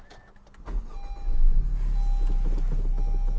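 A car engine starting on a flat battery that has been boosted through jumper cables from a running car. After a few faint clicks, the engine cranks briefly, catches about one and a half seconds in, and settles into a steady idle.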